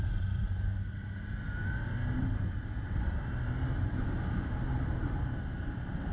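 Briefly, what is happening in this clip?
Kawasaki ZX-10R inline-four engine running while riding under way, its pitch rising and falling gently with the throttle over a steady rush of noise.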